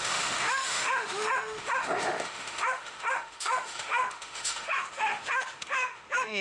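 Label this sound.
dog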